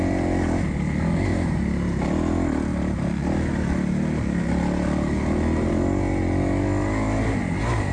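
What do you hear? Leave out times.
Kawasaki KX250F's single-cylinder four-stroke engine revving up and down as the motocross bike is ridden hard around a dirt track, with wind rushing over the microphone.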